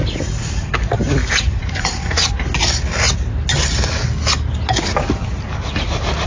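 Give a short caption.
A trowel scraping over wet cement on a pot mould, with a few taps.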